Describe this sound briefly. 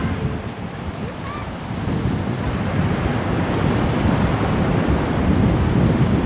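Sea waves washing onto a beach, with wind blowing across the microphone.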